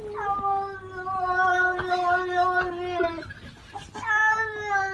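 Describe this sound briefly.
A cat yowling in two long, drawn-out calls.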